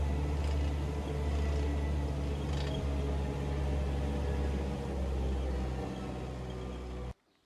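Small engine of a ride-on farm cart running steadily as it is driven, a low even drone; it cuts off suddenly about seven and a half seconds in, leaving faint background sound.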